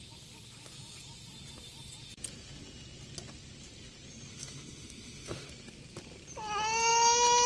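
A baby crying: one drawn-out, steady wail about a second and a half long, starting about six seconds in, with only faint background noise before it.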